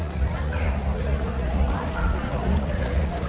neoscenes: state fair water balls
CO, USA, August 2011